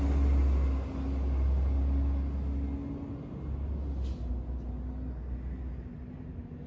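Autocar Xpeditor front-loader garbage truck's engine running as the truck drives away, a low rumble that fades steadily as it pulls off down the street.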